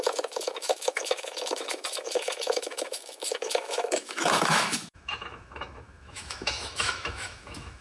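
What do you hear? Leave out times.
Thread tap turned by hand, cutting tapered pipe threads into aluminum: irregular metallic clicks and scrapes of the tap and its handle.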